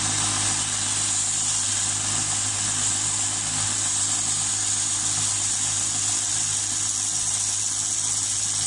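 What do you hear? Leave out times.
Small bench belt sander running steadily, with a drill spinning a fishing-float body against the belt and a steady sanding hiss.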